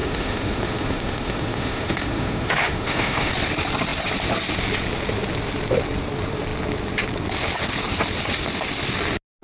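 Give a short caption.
Potato filling frying in an iron kadai: a steady sizzle with a spatula stirring and scraping against the pan, growing louder in stretches and giving a few sharp clicks.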